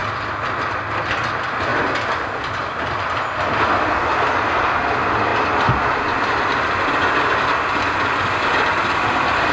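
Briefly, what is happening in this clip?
Snowplow dump truck pushing snow with its front blade.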